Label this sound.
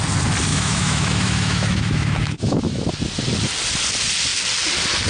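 wind noise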